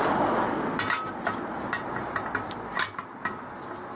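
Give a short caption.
Steel tyre levers clinking and knocking against a Series Land Rover steel wheel rim as a tyre bead is levered over it: many sharp metallic clinks at irregular intervals, some with a short ring.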